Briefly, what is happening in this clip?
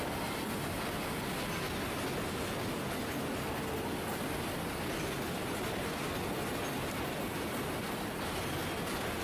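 A train passing at close range: a steady rumble with the clatter of wheels over the rail joints.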